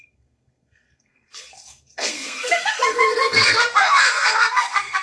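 Two girls bursting into laughter about two seconds in, spluttering through mouthfuls of water.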